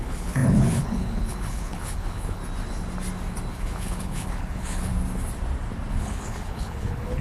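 Footsteps on a paved path, about two a second, with scratchy rubbing of the handheld recorder against hand or clothing. A dull low thump comes about half a second in.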